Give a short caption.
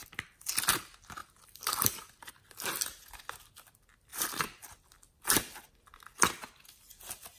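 Glossy slime and soft clay being pulled and peeled by hand out of a plastic palette tray, making irregular sticky crackles and snaps.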